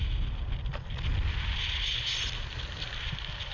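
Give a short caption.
Wind rushing over the camera microphone during a parachute canopy descent.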